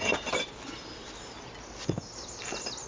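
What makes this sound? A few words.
stone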